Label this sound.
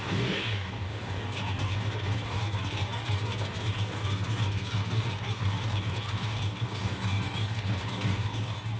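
car engine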